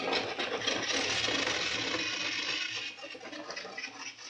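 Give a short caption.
Small DC motors with worm-gear drives turning the tracker's MDF gear wheels.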